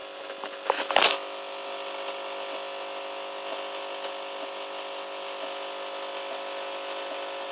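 A single sharp click about half a second in, with a little rustling just before it, over a faint steady hum.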